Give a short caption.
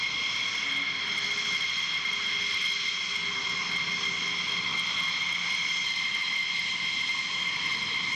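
F-15 fighter jet engines running at high power during a takeoff: a loud, broad rushing roar.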